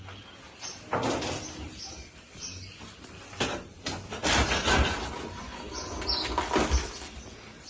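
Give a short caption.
A metal hook scraping and knocking inside a tandir oven as long flatbreads are pulled off its walls, an irregular run of clicks, scrapes and knocks.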